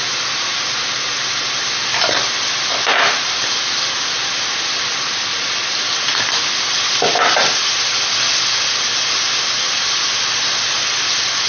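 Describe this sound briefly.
Cubed chicken fillet frying in oil in a stainless steel pan, a steady sizzle.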